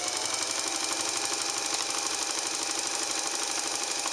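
Japanese Belvedere straight-stitch sewing machine sewing forward through cotton shirting, its electric motor whirring over the fast, even clatter of the needle and feed. The motor picks up speed at the start, runs steadily, and slows near the end.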